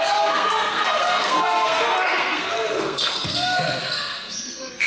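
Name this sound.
buzzer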